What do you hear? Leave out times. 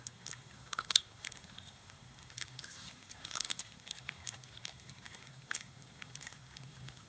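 Dog chewing and crunching a baby carrot: irregular sharp crunches throughout.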